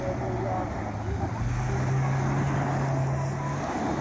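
Mahindra Scorpio SUV's engine revving hard as it accelerates into a spin on loose dirt, its note stepping up and holding higher about halfway through.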